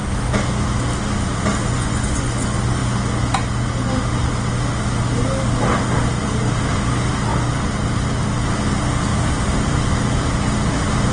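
Steady drone of a commercial kitchen's exhaust hood fan over a lit gas range, with a low hum. A few light clinks of pans and utensils come through it.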